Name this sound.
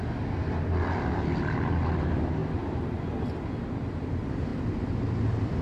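car engine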